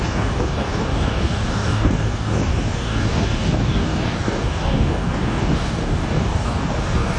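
Steady wind buffeting the microphone of a camera on a moving car, over a constant low rumble of road noise.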